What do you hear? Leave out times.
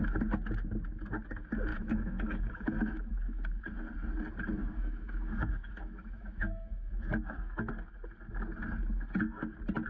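Water rushing and slapping against the hull of a Vaucluse Junior sailing dinghy moving fast through chop, in many irregular splashes over a constant low wind rumble on the microphone.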